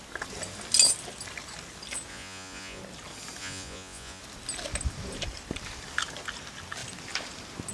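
A dog gnawing and snuffling at food on the dirt ground: scattered small clicks and scrapes, with one brief sharp rattle about half a second in.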